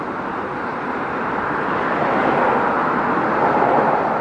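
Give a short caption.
Road traffic going by: a steady noise with several vehicles swelling past one after another.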